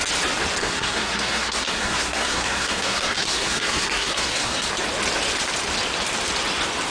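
Water dripping and pattering: many small, irregular drips over a soft steady hiss.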